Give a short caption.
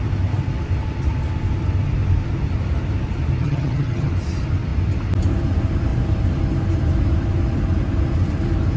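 Steady low rumble inside the cabin of a Boeing 787-9 taxiing, from its engines at low power and the rolling of the wheels.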